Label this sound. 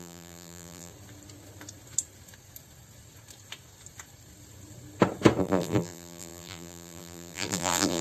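popcorn kernels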